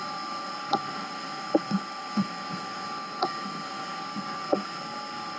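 Computer mouse clicking: five sharp, spaced-out clicks with a few softer taps between them, over a faint steady electrical hum.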